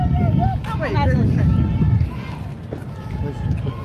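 Speech outdoors: a man says "oh, wait" and other voices follow faintly, over a low rumbling noise on a handheld phone's microphone that is strongest in the first two seconds.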